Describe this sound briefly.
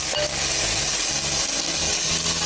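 Dry basmati rice sizzling in hot oil with whole spices in an enamel pot as it is stirred with a spatula.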